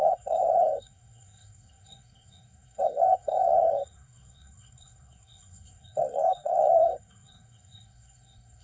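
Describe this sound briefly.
Spotted dove cooing.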